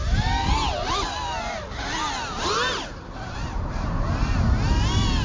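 FPV quadcopter's electric motors whining, the pitch sweeping up and down again and again as the throttle is worked, over a low rumble.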